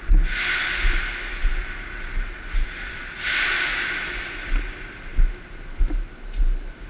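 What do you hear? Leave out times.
Person climbing down a steel ladder: two long breaths close to the microphone, over a run of dull knocks from boots and hands on the steel rungs.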